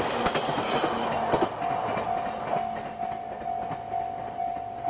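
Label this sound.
level crossing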